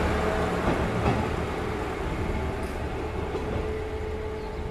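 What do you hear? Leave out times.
KiHa 20 diesel railcar's DMH17 diesel engine running as the car moves away, its rumble and a steady hum slowly fading. A few faint clicks come from the wheels on the rails.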